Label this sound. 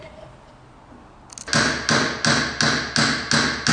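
hammer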